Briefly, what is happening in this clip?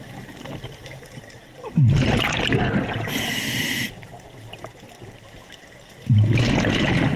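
Scuba diver's breathing through a regulator underwater.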